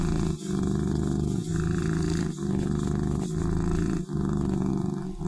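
A cat purring, in steady cycles about once a second.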